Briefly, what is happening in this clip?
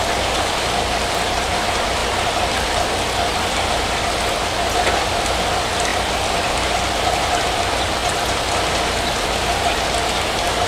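Steady rain falling, an even hiss with a few faint drop ticks scattered through it.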